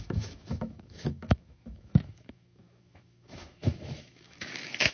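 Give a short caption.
Scattered knocks and bumps as a new PC tower is handled.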